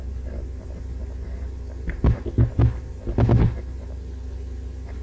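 A quick run of about six sharp taps or knocks, starting about two seconds in and lasting just over a second, over a steady low hum.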